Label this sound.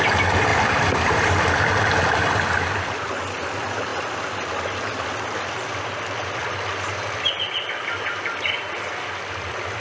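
stream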